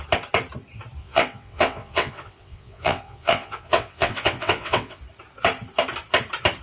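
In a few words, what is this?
clicks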